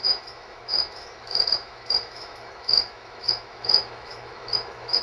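Cricket chirping in short, high, regular chirps, a little under two a second, some of them doubled.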